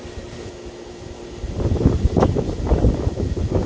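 Wind buffeting the microphone: a low, uneven rumble that grows louder about two seconds in.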